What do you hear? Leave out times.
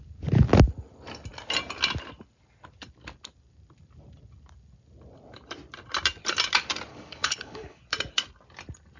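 Toys being handled: irregular clicks, knocks and light rattles as small toys are picked up and moved about.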